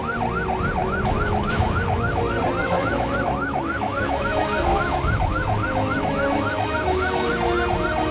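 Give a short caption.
Fire engine siren in a rapid yelp.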